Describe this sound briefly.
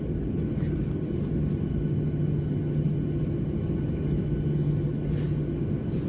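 Cabin noise of a jet airliner taxiing: the engines at taxi idle give a steady low rumble with a constant hum. A few faint clicks sound over it.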